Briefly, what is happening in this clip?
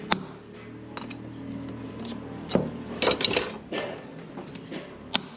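Farrier's hammer striking horseshoe nails and a steel shoe on a horse's hoof.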